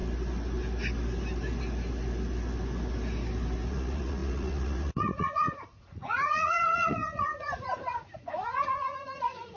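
A cat giving two long, drawn-out meows, each rising and then falling in pitch, the second shorter, with a few short calls near the end. Before them comes a steady low hum, which cuts off suddenly about five seconds in.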